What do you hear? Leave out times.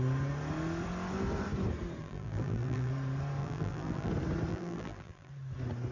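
Nissan 240SX drift car's engine accelerating.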